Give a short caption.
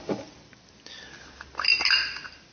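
Handling clicks and taps from a Zuiko lens and a Metabones Speed Booster adapter as their caps come off and the parts are set down on a wooden table.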